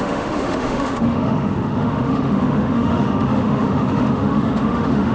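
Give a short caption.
Hay bale elevator running steadily, its chain conveyor and drive motor giving a continuous mechanical clatter.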